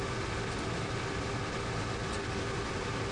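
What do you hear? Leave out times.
Steady low mechanical hum of a motor or engine running, with a few faint ticks.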